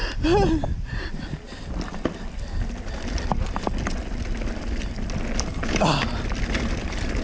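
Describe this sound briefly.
Mountain bike riding down a rocky dirt trail: wind buffeting the camera microphone over the steady rumble and rattle of the bike, with scattered sharp clicks and knocks.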